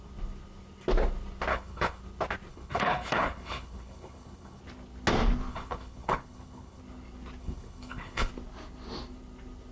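A series of sharp knocks and thuds from things being handled and set down on a kitchen counter, irregular and bunched in the first half, the loudest about halfway through.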